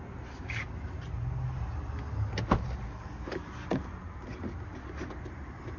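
Low steady rumble from handling and moving about a car's interior, with a few sharp clicks. The loudest click comes near two and a half seconds in and a smaller one a second later.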